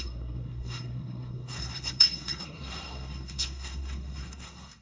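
A single sharp metallic clink about two seconds in, metal striking metal and ringing briefly, over a steady low hum.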